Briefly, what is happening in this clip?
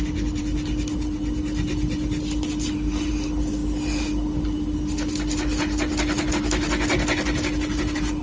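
Wax crayon rubbing back and forth on colouring-book paper in rapid short strokes, over a steady low hum.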